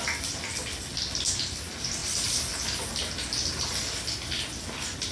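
Conch fritters frying in hot oil in a wok: a faint steady sizzle with scattered small crackles and pops.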